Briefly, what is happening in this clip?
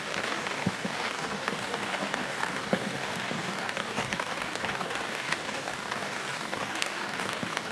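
Steady rain: a dense, even patter of drops with many scattered sharper ticks.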